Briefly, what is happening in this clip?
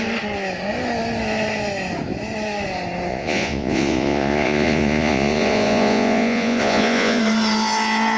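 Peugeot 205 GTI rally car's four-cylinder engine at full effort on a climbing stage, growing louder as it nears. Its note dips and climbs again several times as the driver lifts and shifts into the bends.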